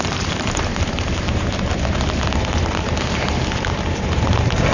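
Rain falling on an umbrella held overhead: a steady hiss with many small, irregular drop ticks on the canopy.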